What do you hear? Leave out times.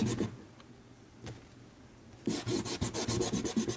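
Eraser rubbed rapidly back and forth over drawing paper, lifting the pencil lines from under an inked drawing.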